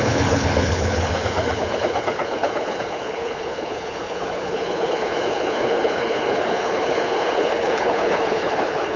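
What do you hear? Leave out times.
Amtrak passenger train led by a GE Genesis diesel locomotive, its engine droning as the train approaches and passes.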